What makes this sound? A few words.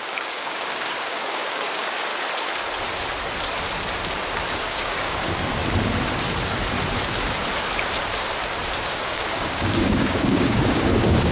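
thunderstorm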